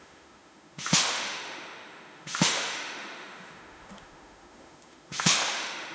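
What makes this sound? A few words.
gunshot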